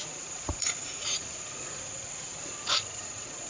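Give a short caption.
A handful of short, sharp metallic clinks from tin epoxy cans and a metal spatula being handled.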